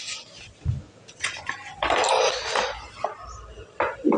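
Rustling and crinkling of a folded paper letter being handled and smoothed flat by hand, with a louder stretch of rustling about two seconds in and scattered light clicks.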